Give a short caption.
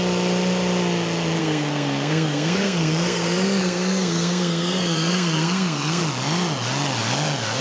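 Light pro stock pulling tractor's 466-cubic-inch turbocharged diesel engine at full throttle, pulling a weight-transfer sled.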